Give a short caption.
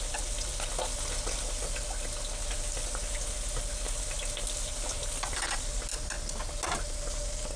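Youtiao dough sticks deep-frying in hot oil in an electric deep fryer: a steady sizzle with small crackles. Now and then wooden chopsticks click sharply against the fryer as the sticks are turned. A faint steady hum runs underneath.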